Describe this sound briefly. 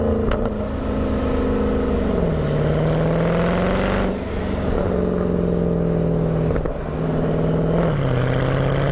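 Mercedes C63 AMG's 6.2-litre V8 exhaust, straight-piped with its resonator and secondary catalytic converters deleted, heard from an external exhaust microphone while driving.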